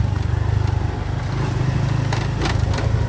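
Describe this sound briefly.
Motorcycle engine running steadily under way, its pitch drifting a little.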